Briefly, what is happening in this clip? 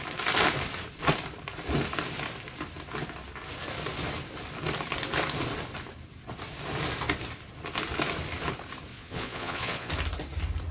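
Plastic packaging crinkling and rustling irregularly as it is handled.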